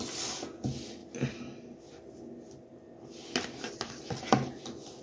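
Tarot cards handled and laid on a wooden table: a soft sliding rustle in the first second or so, then a few light taps and clicks later on.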